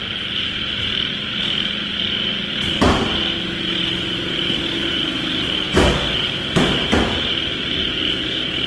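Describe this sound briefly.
Boxing gloves landing in sparring: several sharp smacks and thuds spread out.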